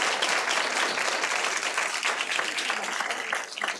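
Audience applauding, thinning to scattered claps near the end.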